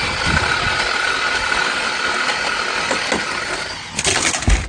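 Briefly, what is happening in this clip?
Chainsaw running steadily as it cuts through a tree limb.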